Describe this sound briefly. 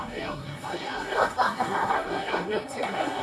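Indistinct chatter of several people talking at once, with no instruments playing.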